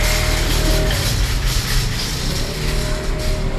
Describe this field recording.
winkelkarretjes, winkelend publiek, shopping people with shopping cadle